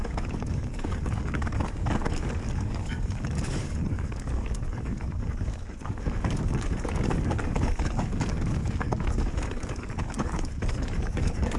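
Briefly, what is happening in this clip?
Specialized Stumpjumper mountain bike descending a dirt singletrack at speed: tyres rolling over dirt and leaves, and the bike rattling and clattering over bumps. A steady low rumble of wind rushes over the camera microphone.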